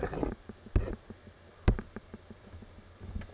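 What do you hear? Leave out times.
Computer mouse clicking irregularly, with short scraping sounds of the mouse sliding across a desk while drawing in Paint.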